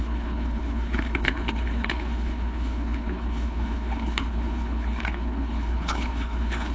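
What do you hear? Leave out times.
Close-miked biting and chewing of cream-cheese-stuffed jalapeño halves packed with rolled Takis tortilla chips: sparse sharp crunches.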